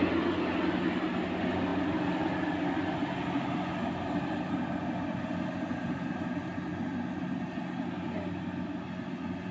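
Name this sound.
combine harvester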